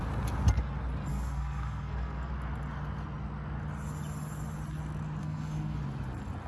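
A motor running with a steady low hum that stops about five and a half seconds in, and one sharp knock about half a second in.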